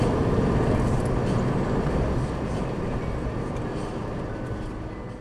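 Steady road and engine noise inside a car's cabin as it drives along a paved road, fading out gradually toward the end.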